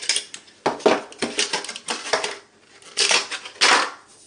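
Cardboard box and clear plastic packaging tray rustling and scraping in short bursts as a phone handset with a coiled cord is pulled out of them. The loudest scrapes come about three and three and a half seconds in.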